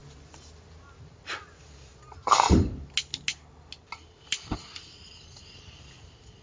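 Scattered clicks and knocks of camp cookware and food being handled for cooking, with one louder thump about two and a half seconds in and a quick run of clicks just after.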